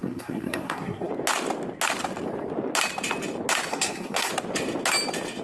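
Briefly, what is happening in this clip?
Rapid semi-automatic gunfire, shots coming in quick strings with short pauses between them.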